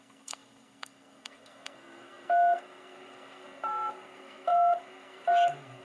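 Four short DTMF tone pairs keyed on a transceiver's hand-microphone keypad, starting about two and a half seconds in at uneven spacing. They send the digits 3, 8, 2, 3 of an Echolink node number, to make the repeater link to another node. A few faint clicks come before them, over a low steady hum.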